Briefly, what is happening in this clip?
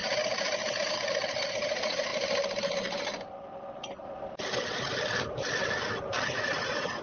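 Hand-held turning tool cutting a wooden spindle spinning on a wood lathe: a continuous rough scraping hiss as shavings peel off.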